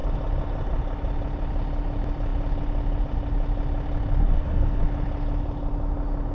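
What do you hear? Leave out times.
A heavy diesel engine idling steadily.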